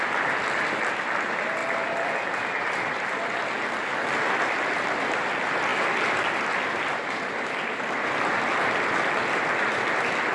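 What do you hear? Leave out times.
Large audience applauding steadily.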